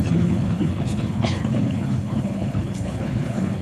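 Indistinct, faint speech over a steady low rumble, with cloth rustling and small knocks close to the microphone.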